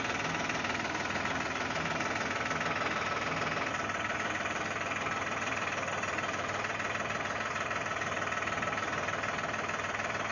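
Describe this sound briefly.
Diesel engine of a Euro 42 Plus tractor running steadily at low speed while pulling a potato planter through the field.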